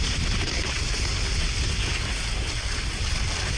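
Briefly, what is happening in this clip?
Wind buffeting the microphone.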